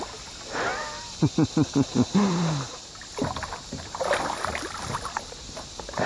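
Arrowed silver carp thrashing and splashing in shallow water beside the kayak. About a second in, a man gives a run of short, excited laugh-like cries ending in one falling cry.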